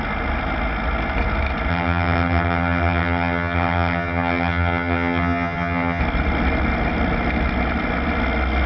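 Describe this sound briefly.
Piper Cub's engine and propeller running at low taxi power as the plane taxis over snow.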